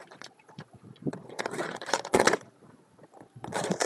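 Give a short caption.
Angle grinder cutting vinyl siding in three runs.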